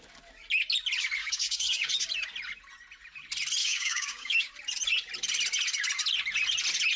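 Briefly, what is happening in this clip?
A flock of budgerigars chattering and chirping together, many birds calling over one another without pause in a dense stream of short, rapid calls.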